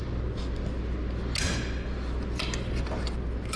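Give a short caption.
Small clicks and knocks of a power-antenna motor assembly and its clamp being handled on a workbench.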